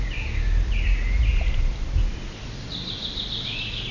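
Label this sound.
bird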